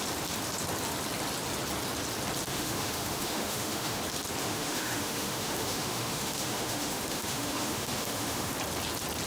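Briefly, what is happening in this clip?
Steady rain falling on tiled roofs, palm fronds and a wet paved street: an even hiss with a few sharper drop ticks.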